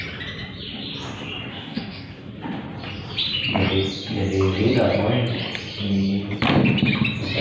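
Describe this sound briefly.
Many caged canaries chirping and trilling at once, in short overlapping high notes.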